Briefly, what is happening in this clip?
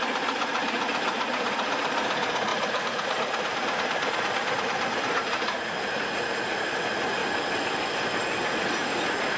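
Narrow-gauge steam locomotives: a steady hiss of steam.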